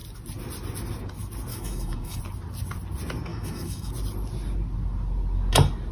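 Bare hands pressing and rolling soft mashed-potato mixture into a kebab shape, a faint soft rubbing with light ticks. A single sharp click near the end.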